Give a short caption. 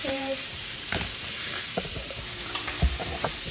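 Diced ham sizzling as it fries in a nonstick frying pan.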